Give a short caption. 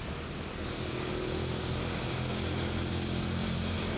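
A motor vehicle engine running in the background, a low steady drone that grows gradually louder.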